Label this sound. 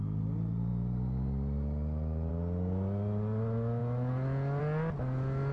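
motorcycle engine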